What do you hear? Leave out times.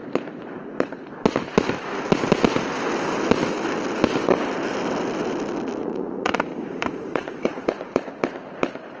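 Consumer fireworks cake ('Izumrud', 178 shots, 1.2- and 2-inch calibre) firing a run of shots: repeated sharp bangs of tubes launching and shells bursting over a continuous crackling hiss.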